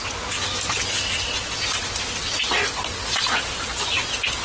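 Bluetick coonhound sniffing along the ground in grass and leaf litter: short, quick sniffs at irregular intervals.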